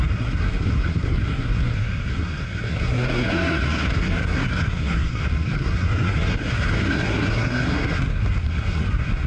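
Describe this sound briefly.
KTM V-twin adventure motorcycle under way, its engine note climbing several times as it accelerates, over heavy wind rumble on the microphone.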